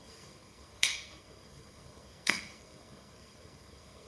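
Two sharp clicks, about a second and a half apart, each dying away quickly, over faint room tone.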